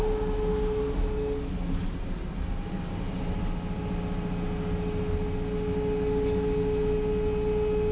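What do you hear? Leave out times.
Liebherr R926 crawler excavator running under load, heard from inside the cab.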